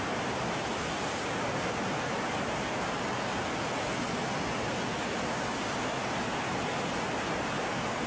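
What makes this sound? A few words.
river rapids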